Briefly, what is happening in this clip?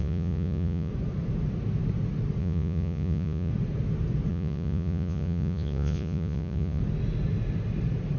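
Steady low background rumble.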